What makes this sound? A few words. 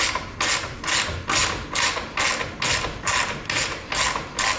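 ratchet wrench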